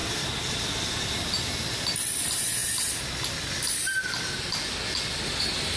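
A steady low mechanical rumble like an engine running, with two short bursts of hissing, one a little over one and a half seconds in and another about three and a half seconds in.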